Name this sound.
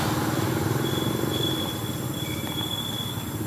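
engine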